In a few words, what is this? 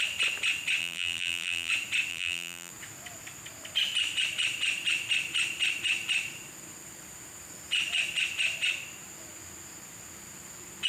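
kingfisher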